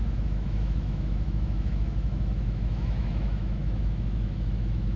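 Sports car engines running with a loud, steady low rumble.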